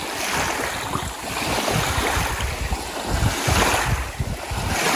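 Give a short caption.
Small lake waves lapping and washing onto a beach, rising and falling in irregular swells, with wind buffeting the microphone as a low rumble.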